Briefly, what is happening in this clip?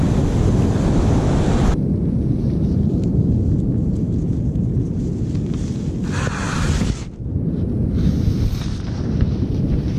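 Ocean surf washing on the beach, with wind buffeting the microphone.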